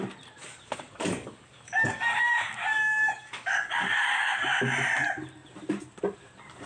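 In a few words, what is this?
rooster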